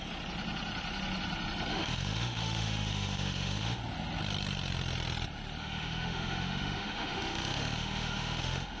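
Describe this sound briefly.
Mahindra tractor diesel engine under heavy load, pulling a loaded soil trolley through soft dirt where it is getting stuck.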